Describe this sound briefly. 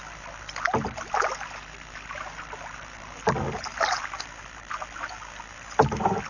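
Kayak paddle strokes on calm water.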